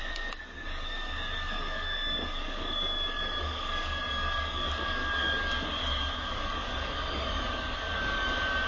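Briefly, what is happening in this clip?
MiG-15 jet engine running: a high whine over a steady low rumble. The whine rises a little.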